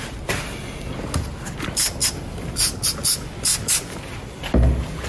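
Gloved hands scrubbing a grimy PCV valve part with a cloth: a run of short scratchy strokes, then a single low thump near the end.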